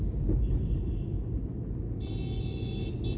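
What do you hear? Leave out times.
Steady low rumble of road traffic and engines heard from a moving vehicle.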